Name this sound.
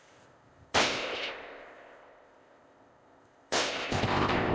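explosion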